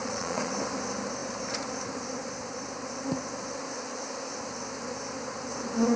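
A swarm of alarmed wild honeybees buzzing steadily around their hive as it is raided with a flaming torch. A soft knock comes about three seconds in and a louder double knock near the end.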